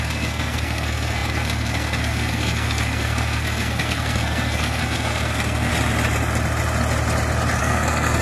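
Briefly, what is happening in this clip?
Tractor engine running steadily while it drives a front-mounted reaper binder cutting wheat.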